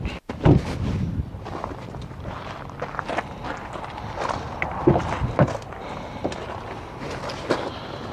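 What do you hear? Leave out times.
Footsteps on gravel with a few door thunks from a GMC Canyon pickup.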